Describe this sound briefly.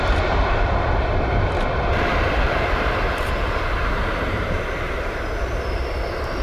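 Boeing 777's twin jet engines at takeoff power as it rolls down the runway, lifts off and climbs away.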